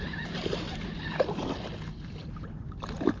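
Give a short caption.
Water sloshing and lapping against a plastic kayak hull, with a steady low hum underneath and a couple of short knocks.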